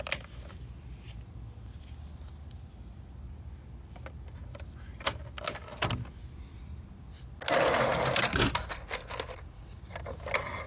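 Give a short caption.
A large plastic Lightning McQueen toy car being handled, with clicks, knocks and plastic scraping as its body shell is pulled off.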